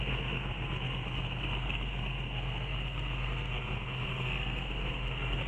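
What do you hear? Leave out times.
Diesel locomotive hauling a train of passenger coaches, its engine running steadily.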